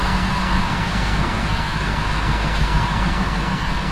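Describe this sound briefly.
Ford SVT Lightning's 5.4-litre supercharged V8 idling steadily through its Borla muffler, a low, even rumble.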